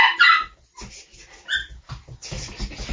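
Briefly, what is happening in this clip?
Australian Shepherd puppy giving three short, high yelps in quick succession.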